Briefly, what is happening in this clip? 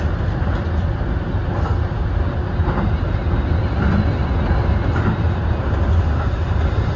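Kintetsu express train running at speed, heard from inside the front car: a steady low rumble of wheels on rail.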